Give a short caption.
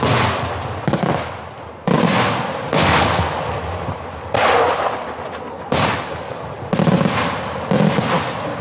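Daytime fireworks.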